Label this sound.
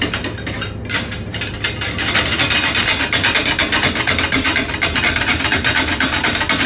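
whisk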